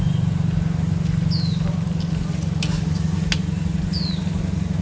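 Steady low hum of an idling engine. Two sharp clicks come about three seconds in as small plastic plates are handled and set down on the concrete, and two short, high, falling chirps sound about a second and a half and four seconds in.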